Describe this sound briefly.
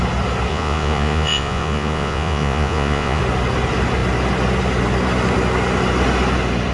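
JCB backhoe loader's diesel engine running steadily under load as its front bucket pushes soil.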